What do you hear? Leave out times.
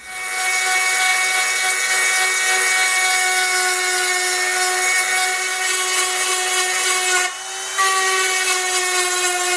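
Handheld rotary tool with a small ball burr grinding the rust-pitted surface of a steel pocket-knife blade.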